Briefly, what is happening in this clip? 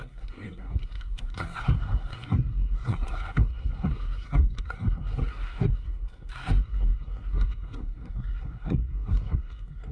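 Water splashing and lapping against the nose of a stand-up paddleboard as it moves through choppy lake water, with many small splashes over a heavy low rumble.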